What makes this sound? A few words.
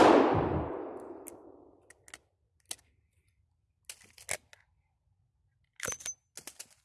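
revolver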